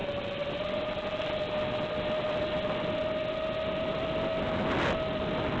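Electric motor of an FPV aircraft whining steadily at one pitch, heard through the onboard camera's microphone over the analog video link with heavy hiss. A brief rush of noise comes about five seconds in.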